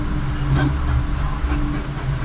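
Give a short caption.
Fountain pen nib scratching faintly on notebook paper in quick series of short strokes, drawing cross-hatched lines.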